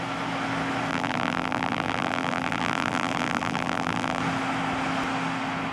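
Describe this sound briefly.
A John Deere C670i combine and a Valtra N163 tractor running steadily at work in the field: a constant engine drone with one steady hum, under a rushing machinery noise.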